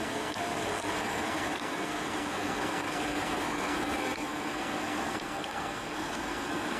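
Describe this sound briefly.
London Midland class 350 Desiro electric multiple unit running on the line beside the platform.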